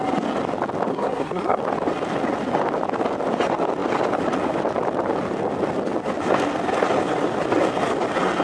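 Steam-hauled train running, heard from a carriage window: a steady rumble and clatter of the coaches on the track. A held whistle note cuts off about half a second in.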